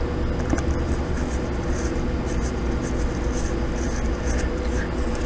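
Hex driver turning an engine-mount screw: faint scratchy rubbing and light clicks over a low steady hum.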